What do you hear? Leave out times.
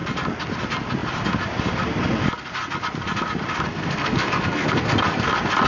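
Rattling and wind noise from riding a bicycle along a paved path.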